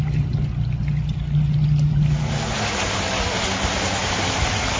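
Outboard motor running slowly at trolling speed with a steady low hum. About two seconds in, this gives way to the loud rushing wash of a boat running fast on the plane, its motor under the rush of water.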